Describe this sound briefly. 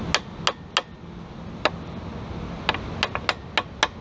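Light hammer taps on the side of a connecting-rod cap on a GM 3.1L V6, loosening the cap from the crankshaft journal.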